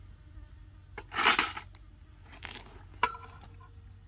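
Kitchen things being handled during food preparation: a short noisy burst, the loudest sound, then a weaker one, and about three seconds in a sharp clink followed by a faint ringing tone.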